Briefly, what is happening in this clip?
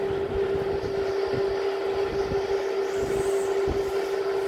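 Typhoon-force wind gusting hard and buffeting the microphone in irregular low rumbles, with hissing surges and a steady pitched tone underneath.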